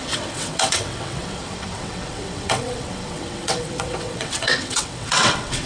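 Irregular sharp clicks and knocks of engine-bay hose clips and pipes being worked loose by hand, about seven in all, with the loudest near the end.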